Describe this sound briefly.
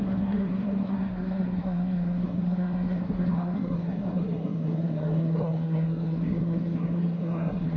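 Diesel garden tractor engine idling steadily at low speed, with voices talking over it.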